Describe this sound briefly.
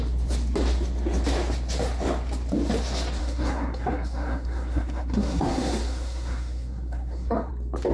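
Two Great Danes playing tug of war: a scatter of sharp clicks and thumps from their paws and claws on laminate flooring, mixed with short sounds from the dogs.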